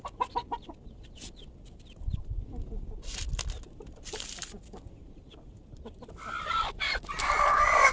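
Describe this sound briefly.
Domestic chickens clucking.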